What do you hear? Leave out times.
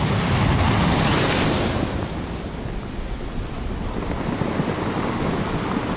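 Sea surf on a sandy beach.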